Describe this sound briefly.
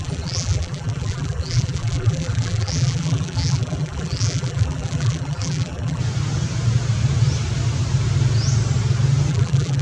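Steady low rumble.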